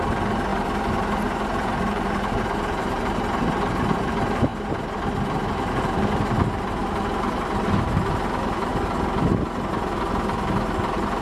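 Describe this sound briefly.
Diesel shunting locomotive's engine running steadily under way, with irregular low knocks from the wheels on the track.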